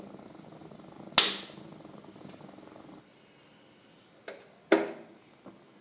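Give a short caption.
Charcoal being handled and heated on a lit gas stove burner.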